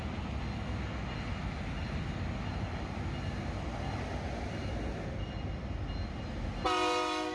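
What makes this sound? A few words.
locomotive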